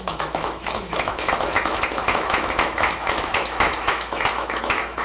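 A small group applauding: many overlapping hand claps for about five seconds, fading out near the end.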